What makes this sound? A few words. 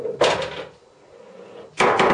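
pool ball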